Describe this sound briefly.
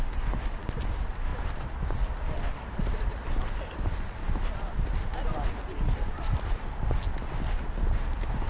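Busy shopping-centre concourse ambience: many footsteps knocking on a hard floor and a murmur of voices over a steady low rumble.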